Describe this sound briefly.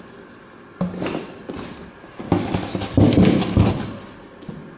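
Used winter boots being rummaged through in a cardboard box: leather and rubber rubbing and knocking against each other and the cardboard.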